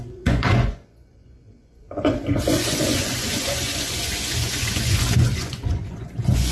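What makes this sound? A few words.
water tap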